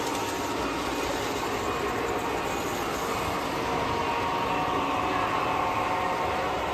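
O-scale model diesel freight train running past on its track, a steady rolling of metal wheels on rail with a motor hum, growing a little louder midway as it comes closest.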